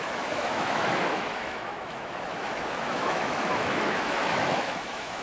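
Sea waves breaking on the shore, the wash swelling twice: about a second in and again around four to five seconds.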